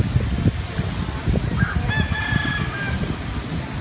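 A single drawn-out bird call, held for about a second near the middle, over a steady low rumble with repeated thumps.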